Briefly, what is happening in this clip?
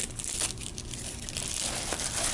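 Plastic shrink wrap being torn and peeled off a tarot deck's cardboard tuck box: scattered sharp crinkles and crackles.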